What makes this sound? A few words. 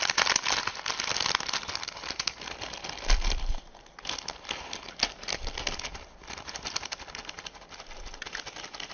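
plastic beads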